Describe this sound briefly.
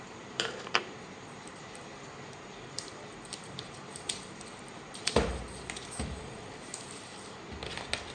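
Cardboard retail box being handled and turned over.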